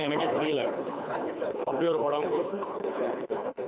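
Speech: a man talking into press microphones, with crowd chatter in the background.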